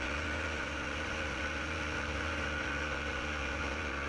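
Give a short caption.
Renegade paramotor engine and propeller running at a steady throttle in flight, one unbroken drone with no change in pitch.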